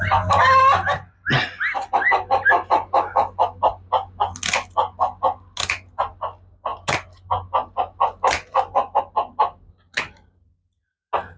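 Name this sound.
chicken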